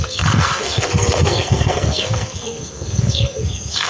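A handful of fish-feed pellets pattering onto the lake surface after being thrown out to draw the fish, with short bird chirps in the background.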